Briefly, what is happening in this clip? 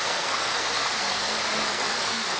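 Mountain stream cascading down over rocks in a small waterfall, a steady even rush of running water.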